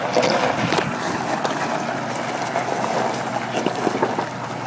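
Wind rushing over the microphone, with irregular crunching footsteps on rocky gravel ground.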